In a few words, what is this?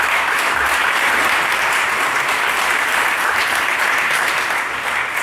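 audience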